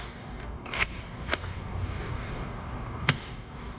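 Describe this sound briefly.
Bug-A-Salt 3.0 salt gun firing repeatedly: about fifteen sharp snaps at irregular intervals, some in quick pairs, over a steady low background rumble.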